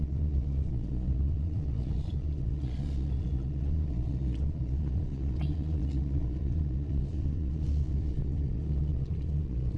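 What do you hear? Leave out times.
A car driving on a snow-packed dirt road, heard from inside the cabin: engine and tyre noise make a steady low rumble.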